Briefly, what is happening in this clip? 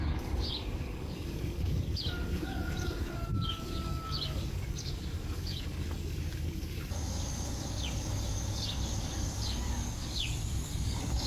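Small birds chirping.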